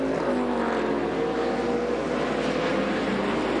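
NASCAR Cup car's V8 engine, its pitch falling steadily as the driver lifts off the throttle and brakes into a corner, the revs dropping from about 8,500 to 5,100 rpm.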